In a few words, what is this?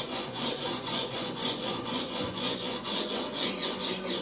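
knife cutting rope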